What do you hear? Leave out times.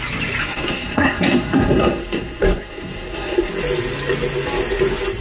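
Glass container being washed in a stainless steel sink: sponge scrubbing with sharp knocks and clinks of glass against the sink and pouring of soapy water.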